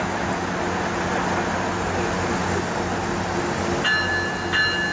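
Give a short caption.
Trains at a station.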